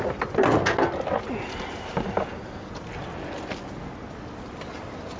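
A short cluster of sharp knocks and clatters about half a second in, then a couple of lighter knocks a second or so later, with only faint background after.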